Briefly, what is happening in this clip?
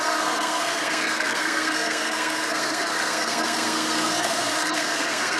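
Hoover Elite 600 upright vacuum cleaner running steadily as it is pushed back and forth over carpet: the 6-amp motor and fan drone, with the dual-row bristle brush roll turning against the pile.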